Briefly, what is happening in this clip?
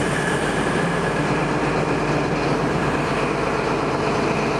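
Class 222 Meridian diesel multiple unit's underfloor Cummins diesel engines running steadily.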